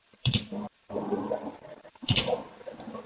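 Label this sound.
microphone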